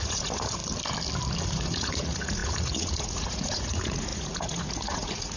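Potato chunks dropping a few at a time into a karahi of simmering chicken curry, each landing with a soft splash or knock, over the steady watery bubbling of the sauce. The sharpest knock comes about four seconds in.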